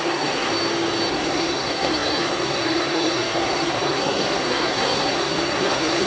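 Air Force One's Boeing VC-25A, its four General Electric CF6 turbofans running at low power: a steady rushing noise with a constant high whine and a lower hum, unchanging throughout.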